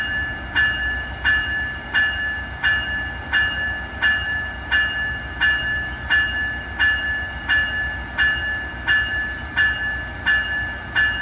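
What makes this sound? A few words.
locomotive bell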